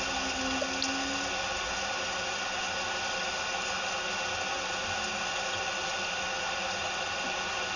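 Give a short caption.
Steady hiss with a constant hum of several steady tones, like a running machine.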